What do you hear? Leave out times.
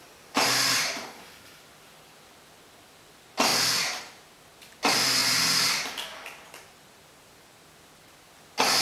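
Battery-powered ride-on toy quad's electric drive motor and gearbox whirring in bursts as it drives and stops.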